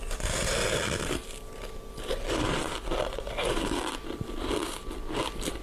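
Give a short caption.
Mouthful of crunchy foam ice coated in matcha powder being chewed, a fast, uneven run of sharp cracks and crunches.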